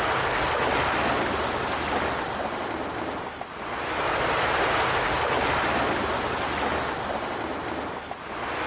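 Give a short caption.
Sea waves breaking on a sandy beach.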